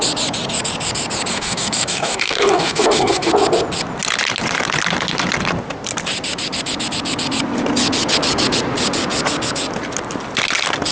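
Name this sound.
spray paint can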